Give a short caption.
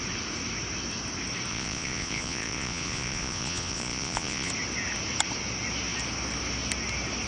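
Night chorus of crickets and other insects: a steady high-pitched drone with a fast, evenly pulsing trill above it, over a low steady rumble.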